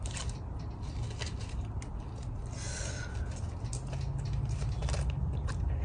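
Crinkling and rustling of a small plastic bag being handled and picked at, with many scattered sharp crackles and ticks, over a steady low hum.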